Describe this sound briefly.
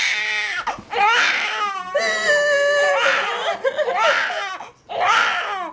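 A newborn baby crying in a run of high wails with short breaks, together with the mother's emotional sobbing and crying out.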